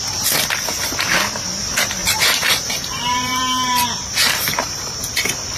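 A farm animal calls twice, two long calls about three and a half seconds apart, over a steady high insect drone. Sharp clicks and knocks come in between as a blade cuts up a raw chicken.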